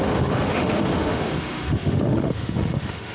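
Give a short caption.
Wind rushing over the microphone of a moving motorcycle, over a low engine hum.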